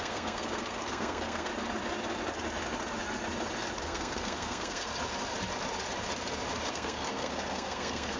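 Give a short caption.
O gauge model train running steadily on the layout's track: a continuous mechanical running noise of motor and wheels on rail.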